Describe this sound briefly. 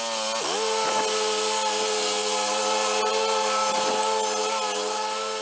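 John Deere zero-turn riding mower engine running steadily as the mower is driven across grass, with a hiss over the engine note.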